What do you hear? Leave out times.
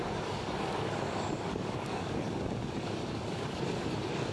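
Fairchild C-123 Provider flying past overhead.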